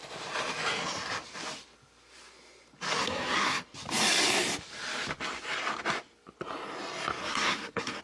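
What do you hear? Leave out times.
Hands handling things close to the microphone.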